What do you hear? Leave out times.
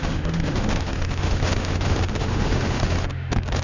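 Loud, crackling wind and rain noise on the microphone of a motorcycle-mounted action camera, over the steady low drone of a Yamaha Vixion's single-cylinder engine running.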